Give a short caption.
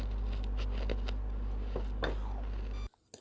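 Steady low electrical hum with faint rustling and small clicks from fingers handling a foam-covered lavalier microphone.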